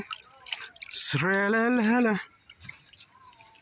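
Liquid dripping and splashing as raw chicken is lifted out of a basin of liquid. About one and a half seconds in, a person's voice holds one long note, louder than the dripping.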